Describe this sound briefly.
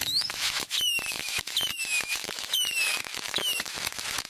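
Consumer crackling firework fountain spraying a dense, rapid stream of small sharp pops.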